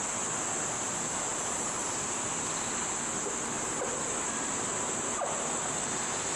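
Marker squeaking on a whiteboard in short strokes, three times in the second half, as a diagram is drawn. Under it runs a steady high-pitched whine.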